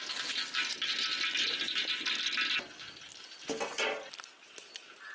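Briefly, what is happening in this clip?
Bitter gourd pakoda deep-frying in hot oil.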